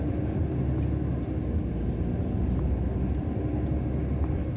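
Steady low rumble of engine and road noise from a moving car.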